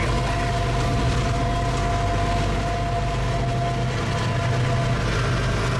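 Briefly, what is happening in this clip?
Heavy engine running steadily with a low rumble and a faint, steady high whine over it.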